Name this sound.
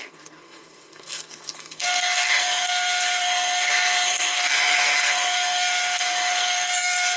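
wood lathe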